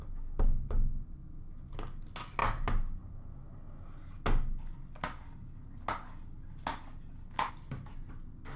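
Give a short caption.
A box of hockey trading cards being torn open and its contents handled: cardboard and wrapping tearing and crinkling, with irregular sharp clicks and knocks.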